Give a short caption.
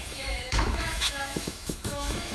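Sharp hard-plastic clicks and knocks from a Thermacell repellent unit being handled and put together.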